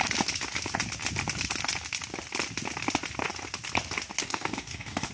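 Brush fire crackling: dry vegetation burning with rapid, irregular sharp pops and snaps over a steady rushing hiss.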